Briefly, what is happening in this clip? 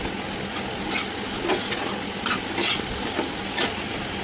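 A steel spatula scrapes and knocks against a non-stick kadai as a thick mashed fish mixture is stirred. There are soft scrapes and about half a dozen sharp clacks.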